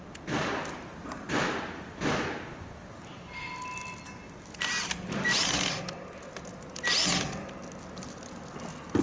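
Cordless drill/driver running in short bursts as it drives screws on a stand fan's head, mixed with knocks and handling noises; several separate bursts, the loudest near the end.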